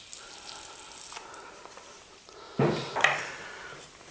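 Water spraying from a hose nozzle onto a bonsai root ball, a steady hiss that stops a little over a second in. About three seconds in, a short clunk as a small ceramic bonsai pot is set down and handled.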